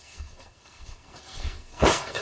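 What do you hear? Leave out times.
Someone moving about and handling a cardboard shipping box: scattered soft thumps and rustles.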